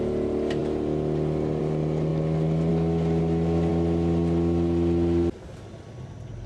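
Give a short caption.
Motorboat engine running steadily under way, a constant hum.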